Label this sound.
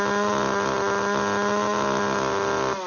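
chainsaw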